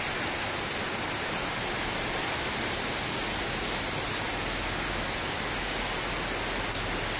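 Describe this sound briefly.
Steady rainfall, an even, unbroken hiss of rain.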